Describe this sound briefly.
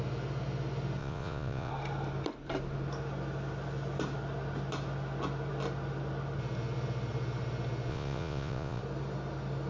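TIG welding arc from a Lincoln Square Wave TIG 175, buzzing steadily as a steel seat plate is welded to its pipe.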